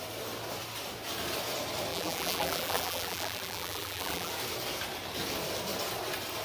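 Carrera racing truck slot car lapping a plastic slot-car track: a steady whirring rumble of its small electric motor and its wheels and guide running in the slot.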